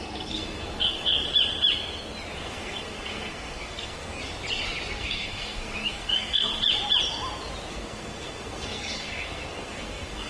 Bushland/Forest Dense Birds and Trees
Recording of ambient birds and some wind through the trees at Point Halloran. This sample has dense birds and very light wind.
Captured with a BP4025 microphone and ZOOM F6 floating-point recorder.
trees, forest, ambient, field-recording, birds, nature, bush, wind, ambience